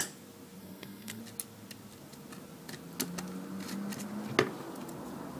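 Small cross-head screwdriver clicking against a plastic keypad housing while undoing a screw: one sharp click at the start, then a few faint scattered ticks.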